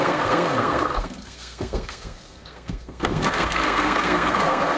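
Epica stick blender buzzing in a plastic bucket of soap-making oils with oats and clay. It cuts out about a second in and starts up again past the middle.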